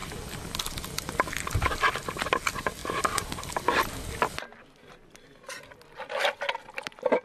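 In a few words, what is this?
food handling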